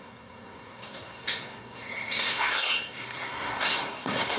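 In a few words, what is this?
parts handling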